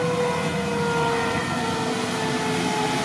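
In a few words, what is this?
fire engine siren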